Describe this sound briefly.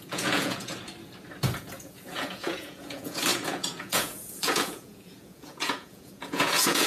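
Kitchen cabinet drawers sliding and knocking shut and open.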